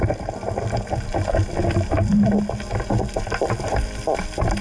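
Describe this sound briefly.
Underwater knocks and clicks of a spear and speargun against reef rock.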